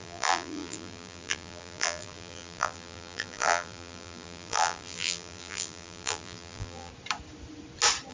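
Metal spoon clinking against a glazed ceramic bowl while eating ice cream: irregular sharp clinks, a few loud ones among fainter taps, the loudest about three and a half, four and a half and seven and a half seconds in.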